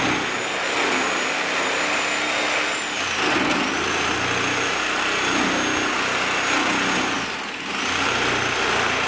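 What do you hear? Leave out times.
Handheld electric power tool running continuously against the wooden handrail at the newel post, a steady high motor whine with grinding noise.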